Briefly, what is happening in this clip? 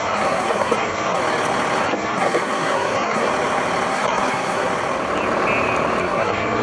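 Heavy diesel truck engines running steadily, with people talking in the background.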